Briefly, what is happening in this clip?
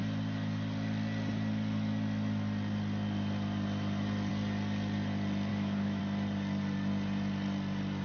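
Bus engine heard from inside the bus, running steadily.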